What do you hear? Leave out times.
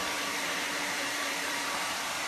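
Handheld hair dryer running steadily while it blows a wet dog dry: an even rush of air with a constant motor whine.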